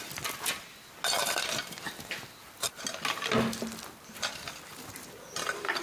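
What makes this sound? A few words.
hoe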